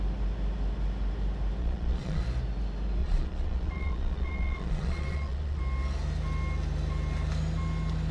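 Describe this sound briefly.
Heavy diesel idling with a steady low throb.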